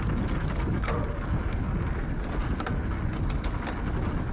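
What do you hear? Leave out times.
Wind rushing over the microphone and tyres rolling on dirt singletrack as a mountain bike is ridden fast, a loud steady rush.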